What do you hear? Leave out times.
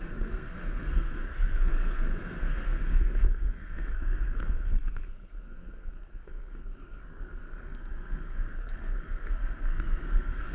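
Wind buffeting an action camera's microphone and mountain bike tyres rumbling over a dirt trail on a fast downhill run.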